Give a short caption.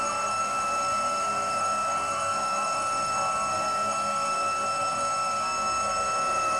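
Racerstar AirB 2514 brushless motors spinning HQProp 7040 two-blade propellers on an FPV quadcopter in steady forward flight.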